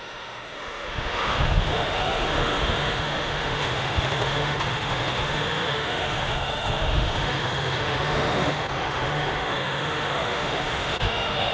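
Farm tractor engine running steadily, growing louder about half a second in as the tractor is driven.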